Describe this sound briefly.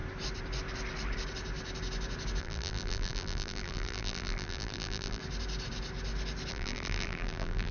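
Pencil lead scratching on sketchbook paper in many short, quick strokes, with a steady low hum underneath.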